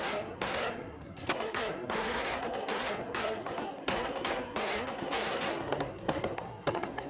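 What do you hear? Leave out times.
Rifle gunfire.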